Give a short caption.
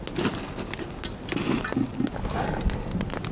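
A spoon clicking and scraping against scallop shells and a steel stockpot as broth is spooned into the shells: a scattered run of sharp clicks and short light scrapes.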